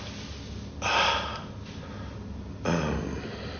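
A man's breathing: two short, heavy breaths about two seconds apart, gasps of pain from a fresh surgical wound.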